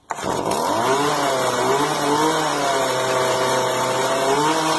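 Stihl FS 55 RC string trimmer's two-stroke engine catching on the first pull of the starter cord about half a second in, then running steadily with its pitch wavering a little. It starts right up now that cleaning the carbon-clogged spark arrestor has brought the compression back up, though the owner thinks the carburetor needs a slight adjustment.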